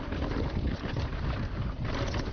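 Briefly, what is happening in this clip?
Wind buffeting the microphone of a mountain biker riding a downhill bike at speed over rocky, gravelly trail, with the steady rumble and crunch of the tyres and occasional knocks from the bike over rocks.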